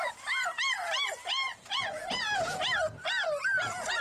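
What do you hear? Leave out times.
A litter of blue-nose pit bull puppies whining and yelping together.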